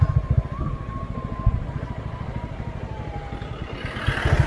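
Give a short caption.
Motorcycle engine running steadily on the move.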